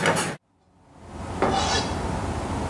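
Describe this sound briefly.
A chef's knife chopping herbs on a wooden cutting board.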